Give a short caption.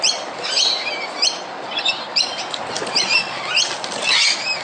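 Rainbow lorikeets and galahs calling.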